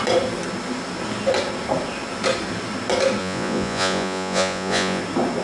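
Sharp wooden clicks of chess pieces being set down and chess clock buttons being pressed during fast blitz play, about ten irregular knocks, some in quick pairs.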